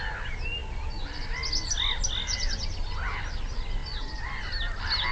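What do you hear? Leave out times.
Many birds calling at once, with geese honking among them.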